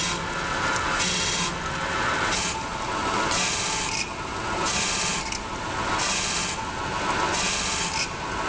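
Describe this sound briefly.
Grinding wheel of a roll and stabilizer grinder working the spiral blades of a turning oil-field stabilizer.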